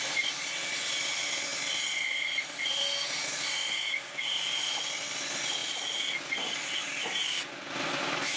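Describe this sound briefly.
Bandsaw cutting through thick pine, trimming the corners of an octagonal wheel rim round: a steady hiss of the blade in the wood with a whining tone over it, and a few brief dips along the way.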